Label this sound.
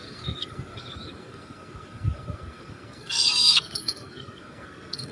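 kite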